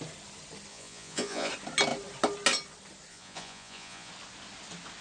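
Steel ladle knocking and scraping against a metal kadai of frying bitter gourd slices, over a steady low sizzle. A cluster of sharp clinks comes between about one and a half and three seconds in.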